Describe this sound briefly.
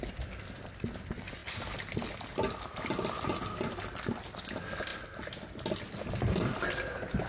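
Labrador puppies lapping and slurping wet gruel of ground kibble and warm water from stainless steel bowls: quiet, irregular wet smacks and small clicks.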